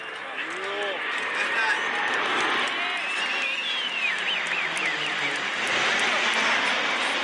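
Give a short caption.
Jet engines of a Boeing 737 airliner and turboprop engines of the Silver Falcons' Pilatus PC-7 trainers flying past together in formation.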